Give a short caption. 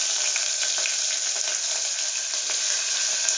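Finely chopped onions sizzling in hot ghee and sesame oil in a pressure cooker pot.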